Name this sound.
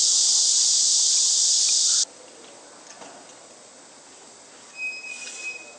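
hiss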